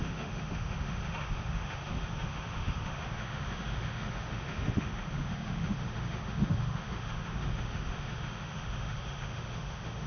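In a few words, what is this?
golf club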